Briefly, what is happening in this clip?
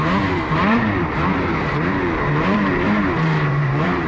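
Ski-Doo snowmobile engine under constant throttle changes.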